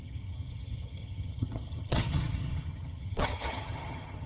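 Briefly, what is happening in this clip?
Consumer aerial firework fired from the ground: a few faint small pops.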